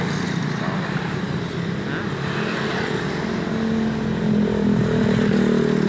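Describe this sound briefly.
Road traffic passing close by: motorcycle and car engines running.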